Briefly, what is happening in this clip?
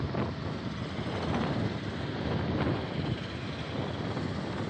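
Armoured military vehicles, eight-wheeled armoured personnel carriers among them, driving past.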